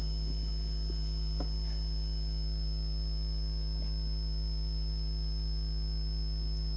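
Steady electrical mains hum from the sound system, with a thin high tone running above it and no other sound standing out.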